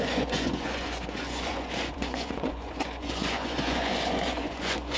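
Packaging rustling and crackling as a boxed light fixture is unpacked, with many short crinkles and clicks.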